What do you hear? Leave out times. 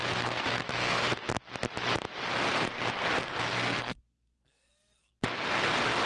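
Loud AM static and crackle from a Kenwood radio tuned to CB channel 28 during skip conditions, with a steady low hum underneath.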